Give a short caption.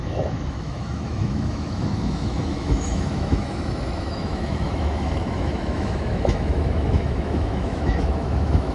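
Class 150 diesel multiple unit drawing slowly into the platform, its underfloor diesel engines running over a steady rumble of wheels on rail.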